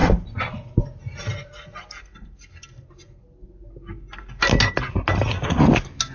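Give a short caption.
Clinks, clicks and knocks of the AdBlue feed pipe and its fitting being worked loose and pulled off the dosing injector under a truck.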